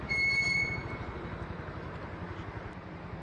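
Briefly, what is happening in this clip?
Small Modenas scooter engine running at low speed with a steady low pulsing while the scooter creeps along.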